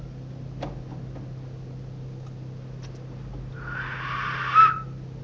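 A whistle blown once, about four seconds in: a breathy rush of air lasting about a second that ends in a short shrill tone. A steady low hum runs underneath.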